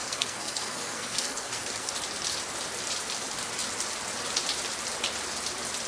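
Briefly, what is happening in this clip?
Steady rainfall pattering on a surface, a continuous hiss full of many small, sharp drop impacts.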